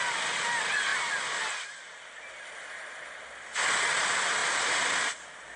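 Sea surf washing on a beach, a steady rush of water noise with birds chirping over it. The surf drops away about two seconds in, then surges loud again for about a second and a half, starting and stopping abruptly.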